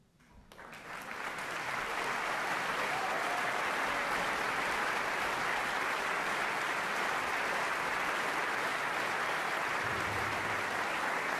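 Audience applauding in a concert hall. It starts about half a second in after a near silence, quickly swells, then holds as steady, dense clapping.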